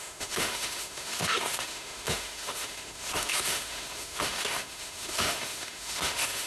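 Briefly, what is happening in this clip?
Repeated chopping with a blade.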